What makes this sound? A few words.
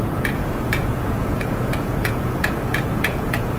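ticking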